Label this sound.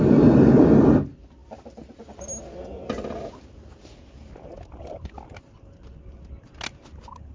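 furnace burner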